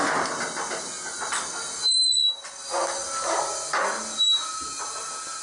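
Pneumatic lift table worked by its air foot pedal: compressed air hissing in several spurts, starting suddenly, with a short break about two seconds in, along with squeaks from the table's lift mechanism.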